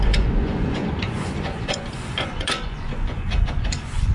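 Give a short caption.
Two steel combination wrenches clicking and clinking on a nut and bolt as a cultipacker's bearing flange is tightened down: a string of short, irregular metal ticks, some in quick pairs.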